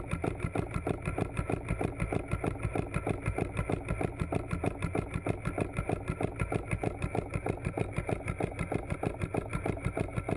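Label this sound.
motor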